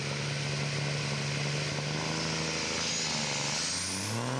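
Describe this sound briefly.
Semi truck's diesel engine under full throttle pulling a weight sled.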